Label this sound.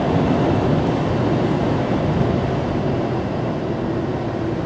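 background noise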